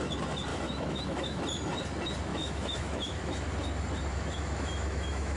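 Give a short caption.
Metra commuter train of bilevel gallery cars, cab car leading, passing close. Its wheels click over the rail joints.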